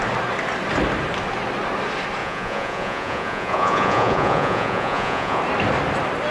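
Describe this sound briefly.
Bowling-hall din during a tournament: steady crowd chatter with balls rolling and pins clattering on many lanes, plus occasional sharper crashes.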